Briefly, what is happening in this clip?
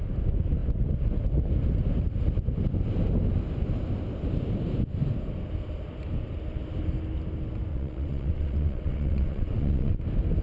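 Wind buffeting the microphone of a paraglider pilot's camera in flight on the approach to landing: a steady low rumble.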